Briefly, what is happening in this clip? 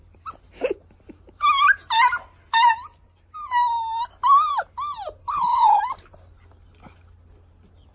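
Beagle puppies whining, a dozen or so short high-pitched whines that bend up and down in pitch.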